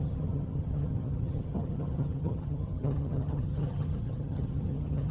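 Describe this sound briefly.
Cabin noise of a Vityaz low-floor tram under way: a steady low rumble with a faint steady hum and scattered light knocks and rattles.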